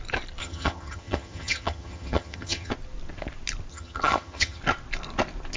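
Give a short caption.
Wasabi-coated dried green peas being bitten and chewed: a dense run of sharp, crisp crunches, with a few louder cracks now and then.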